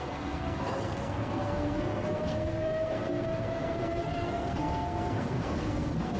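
Running noise inside a moving city transit vehicle: a steady low rumble, with a whine that rises slowly in pitch over a few seconds as the vehicle speeds up.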